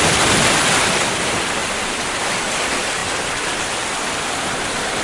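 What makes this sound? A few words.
ambient noise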